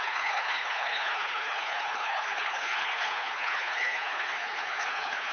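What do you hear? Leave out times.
Football stadium crowd cheering and applauding a goal, a steady wall of noise that holds at an even level throughout.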